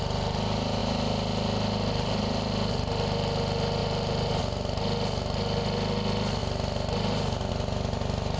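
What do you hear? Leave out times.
Small tractor engine running steadily as it powers the hydraulic mini backhoe digging, its note shifting a little now and then.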